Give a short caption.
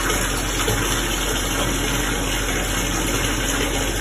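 Whirlpool bathtub jets running, with water churning and the jet pump humming steadily.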